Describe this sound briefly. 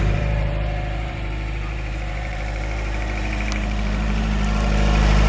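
1994 Toyota pickup's exhaust, open just ahead of the rear axle after a Flowmaster Super 44 muffler, idling with a deep sound.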